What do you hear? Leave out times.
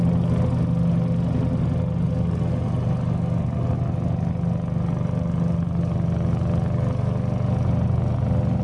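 John Deere Hydro 165 riding lawn mower running steadily as it drives and mows across grass, its engine note even throughout.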